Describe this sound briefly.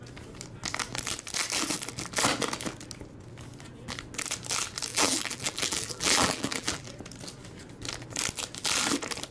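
Foil trading card packs crinkling and tearing as they are ripped open by hand, in repeated bursts of crackling.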